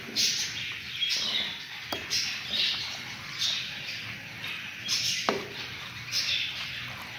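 Wooden spoon stirring and scraping black chickpeas frying in ghee and masala in a clay pot, a hissing scrape with each stroke about once a second, with a few sharp knocks of the spoon against the pot.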